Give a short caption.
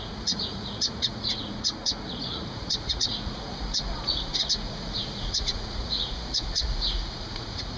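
A wren's alarm calls.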